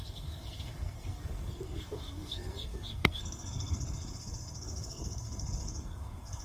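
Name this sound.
duckling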